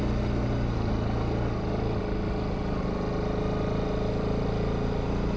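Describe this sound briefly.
Bajaj Pulsar RS200 motorcycle's single-cylinder engine running steadily while riding, its pitch holding nearly even.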